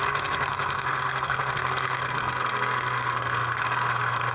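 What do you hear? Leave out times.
Johnson 70 hp two-stroke outboard motor idling steadily, run out of the water on a garden-hose flushing attachment.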